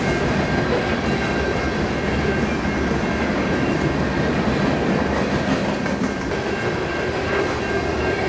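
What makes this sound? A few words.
freight train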